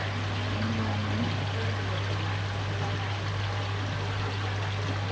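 Steady rush of running water in a koi holding tub, with a low steady hum underneath.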